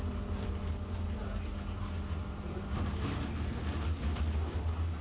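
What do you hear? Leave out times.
Tram interior noise.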